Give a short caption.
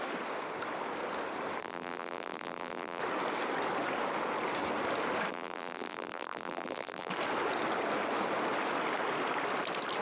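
River current flowing steadily.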